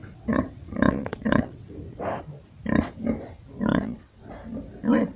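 Domestic pigs grunting: a run of short grunts, about one or two a second.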